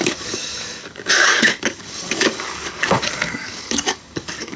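Cardboard box being torn open along its perforated tear strip and its lid flipped up. A short loud rip comes about one and a half seconds in, among cardboard rustles and light knocks.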